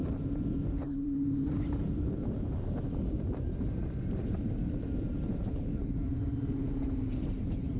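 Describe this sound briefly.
Sport motorcycle cruising at steady speed: heavy wind rushing over the on-board camera microphone, with the engine's steady hum underneath.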